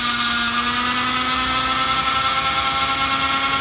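High-speed rotary tool spinning a 3M abrasive bristle disc against a metal tube, with a scratchy hiss of contact that stops under half a second in. The tool then runs free with a steady whine that rises slightly in pitch.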